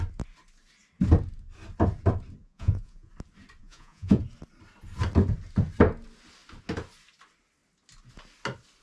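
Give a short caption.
Cordless drill driving screws into a rough-cut lumber cabinet frame.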